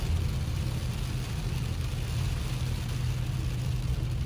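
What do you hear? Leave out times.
Car engine and tyre noise heard from inside the cabin while driving, with heavy rain and hail hitting the car as a steady hiss. The engine note rises several times as the car accelerates.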